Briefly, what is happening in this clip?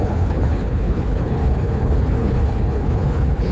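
Passenger train running, heard from inside the carriage: a steady rumble and rush of wheels and motors.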